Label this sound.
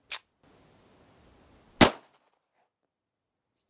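pistol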